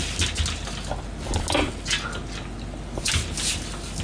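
A small dog handling a piece of napa cabbage on a wooden floor: a few short, scattered clicks and crunches.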